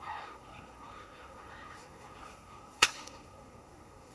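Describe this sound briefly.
Axe splitting firewood on a wooden chopping stump.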